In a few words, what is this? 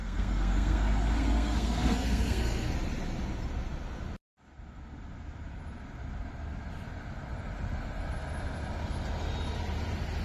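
lorry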